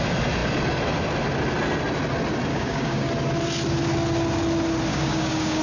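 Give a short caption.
Freight cars of a long mixed freight train rolling past close by: a steady rumble and clatter of steel wheels on the rails.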